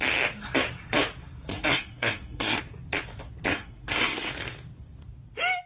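A baby's quick, noisy huffing breaths, about a dozen in an uneven run, followed near the end by one short high squeal.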